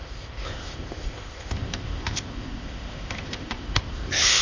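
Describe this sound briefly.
Cordless electric ratchet unscrewing the bolts of a small engine's blower-housing cover: a short run.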